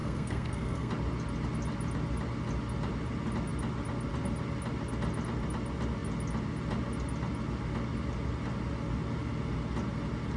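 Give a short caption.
Ruud gas furnace running its ignition sequence: the blower hums steadily while the hot-surface igniter heats.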